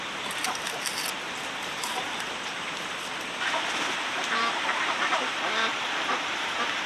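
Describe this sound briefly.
Steady hiss of rain.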